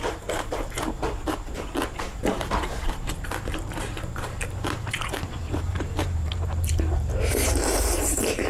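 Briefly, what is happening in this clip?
Close-miked eating: many small, sharp crunches and chewing as raw greens and a spicy Thai noodle salad are eaten by hand.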